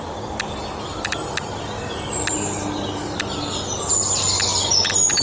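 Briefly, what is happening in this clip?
Birds chirping and calling over soft low held tones, with frequent short sharp computer mouse clicks scattered throughout.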